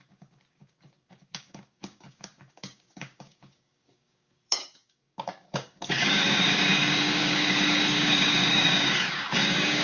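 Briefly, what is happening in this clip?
Small food processor chopping a thick nut-and-banana mixture. After some light clicks and two short pulses.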